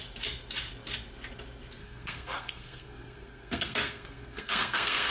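A series of light clicks and taps from hands seating ribbon-cable connector latches and handling a TV's main circuit board, then a cordless drill-driver runs steadily from just before the end, driving a screw into the board.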